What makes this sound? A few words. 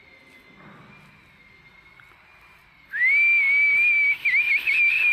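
whistle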